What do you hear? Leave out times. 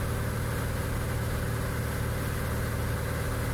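Cessna 172's piston engine and propeller running steadily in cruise flight, heard from inside the cabin as an unchanging low drone with hiss over it.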